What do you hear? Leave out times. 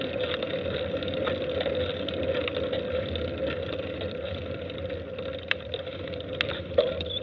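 Steady wind and rolling noise from a camera travelling along a paved road.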